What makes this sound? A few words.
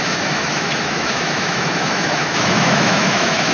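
rain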